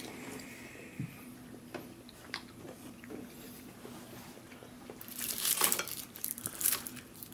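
A mint hard candy with a chocolate centre being bitten to crack it open: faint crunches and clicks, with a louder, noisy spell of crunching about five and a half seconds in.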